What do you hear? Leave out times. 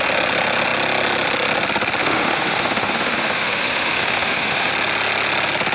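Makita DJR186Z 18V brushed cordless reciprocating saw running at full speed, its blade cutting through a thick piece of pallet timber with a steady, loud buzz.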